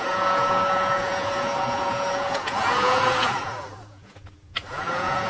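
Handheld heat gun running, a steady blowing rush with a fan whine, as it blows hot air over wet epoxy resin to soften and push the white wave foam. It cuts out a little after three and a half seconds in and starts again with a click about a second later.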